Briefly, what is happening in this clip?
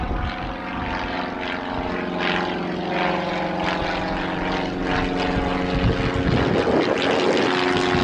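Single-engine propeller light aircraft flying overhead, its piston engine and propeller droning steadily and growing louder as it approaches.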